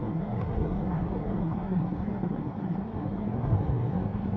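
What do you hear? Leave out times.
Hino PA-KR234J1 city bus heard from inside the cabin, its diesel engine running with a steady low hum.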